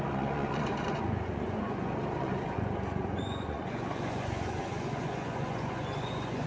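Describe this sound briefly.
Motor scooter engine running steadily as it rides along, with road and wind noise.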